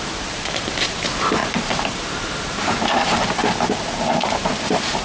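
Hands handling a plastic action figure, fitting a cape piece over its shoulders and standing it up: a scatter of faint small clicks, taps and rustles.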